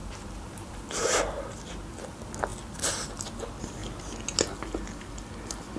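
Biting into and chewing a slice of pizza close to the microphone: two louder crunches of the crust, about half a second in and about two and a half seconds in, with small mouth clicks between.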